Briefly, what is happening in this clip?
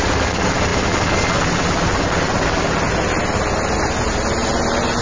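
A firefighting helicopter's rotor chopping steadily overhead.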